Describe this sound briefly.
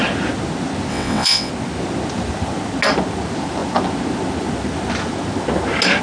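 Ceramic coffee cups and saucers clinking as they are set down on a wooden café table.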